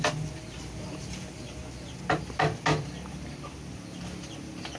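Sharp knocks of a hand tool striking bamboo: one just after the start, three in quick succession about two and a half seconds in, and a fainter one near the end.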